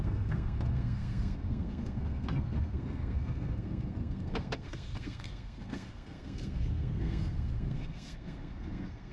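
Tow truck with a self-loading wheel-lift running at low speed: a steady engine rumble with the knocks and clanks of the lift arms and hydraulics being worked as it lines up to pick up a car.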